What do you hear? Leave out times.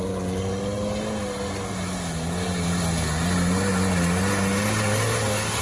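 UAZ off-road vehicles' engines revving hard through deep mud, the engine pitch rising and falling with the throttle.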